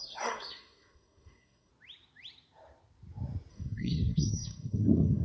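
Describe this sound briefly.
A shepherd's whistle giving commands to a working sheepdog.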